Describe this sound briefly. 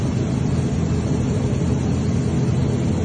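Turboprop airliner's engine and spinning propeller droning steadily, heard from inside the passenger cabin. The pitch holds steady throughout.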